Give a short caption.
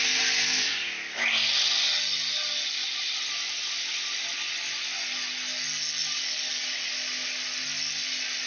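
Petrol brush cutter running steadily at cutting speed, its engine hum and the hiss of the spinning head cutting grass.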